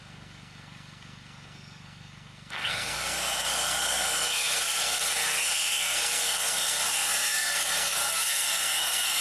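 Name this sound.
power saw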